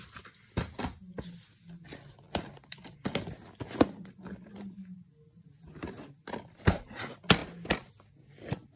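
Plastic DVD cases and discs being handled: a run of sharp irregular clicks, taps and rustles, with a short quiet pause about five seconds in.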